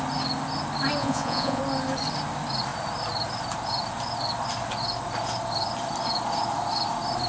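Crickets chirping in a fast, even rhythm of short high pulses, about three a second. A low steady hum in the background stops about two and a half seconds in.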